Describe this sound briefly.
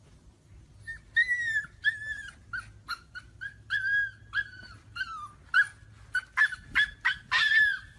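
Siberian husky puppies whining and yipping in quick, short, high-pitched calls.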